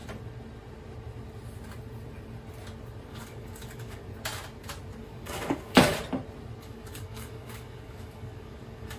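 Plastic clicks and knocks as the front casing of a wall-mounted Daikin air conditioner is unclipped and pulled off, with a cluster of louder knocks about six seconds in, over a faint steady hum.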